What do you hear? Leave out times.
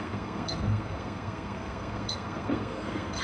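Bench DC power supply's control knob being turned step by step to set the output voltage, each step giving a short high beep with a click.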